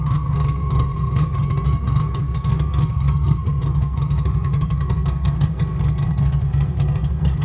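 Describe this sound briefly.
Drag-race 6th-generation Camaro engine idling loud and lumpy, with a rapid uneven pulse.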